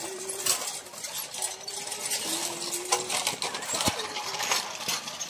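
Scattered light clicks and clatters of hard plastic: toy tractors being handled and pushed over sandy ground.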